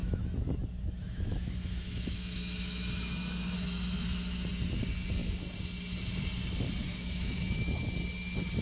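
Fishing boat's engine running steadily with a low hum, over irregular water wash. From about one and a half seconds in, a thin high whine joins it.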